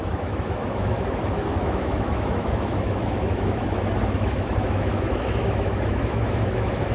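Diesel railcar running and pulling away along the station platform: a steady low engine drone under an even rushing noise.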